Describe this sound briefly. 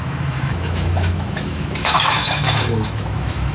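Dishes clinking in a small kitchen.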